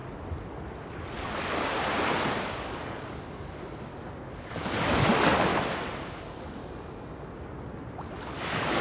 Rockaway Beach Gentle Waves
Recording along the rockaway beach coast. Gentle waves rocking against the stone partitions.
beach, Gentle, islet, ocean, rocks, sand, sea, seaside, wave, waves